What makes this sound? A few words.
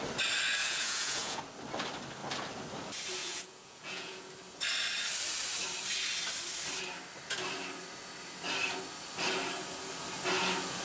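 steam locomotive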